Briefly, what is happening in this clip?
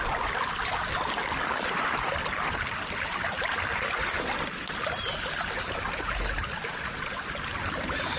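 Steady hiss of running creek water, with a few soft clicks.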